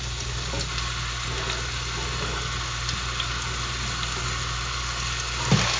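Steady sizzling of food frying in hot oil on a stovetop, with a few knocks of a wooden spoon near the end.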